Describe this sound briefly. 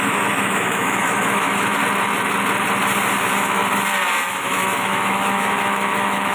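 Small petrol engine running a forage chopper at high throttle.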